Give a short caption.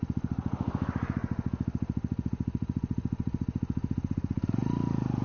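Mutt Akita 125's single-cylinder engine running through its glass-fibre-repacked slash-cut exhaust while the bike is ridden.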